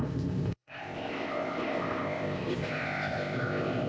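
Lambs bleating, several calls overlapping at once, over a steady low hum.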